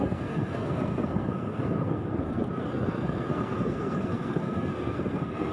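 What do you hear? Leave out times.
Motorcycle engine running steadily while riding, over wind and road rush.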